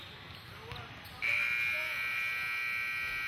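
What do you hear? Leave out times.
Basketball court sounds in a gym: sneakers squeaking on the hardwood, the ball bouncing and players' voices.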